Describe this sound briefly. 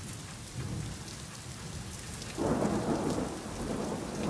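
Heavy rain falling steadily.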